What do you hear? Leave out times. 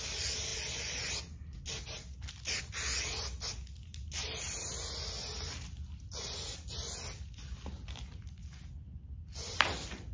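3M Super 77 aerosol spray adhesive hissing from the can as it coats a panel with contact cement.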